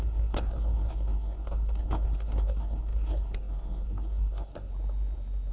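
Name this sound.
off-road vehicle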